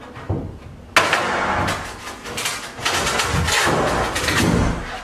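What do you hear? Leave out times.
A large countertop slab being pushed across the top of a wooden kitchen-island cabinet: a couple of light knocks.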